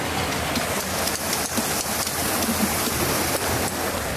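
Steady hiss of water with light, scattered pattering clicks.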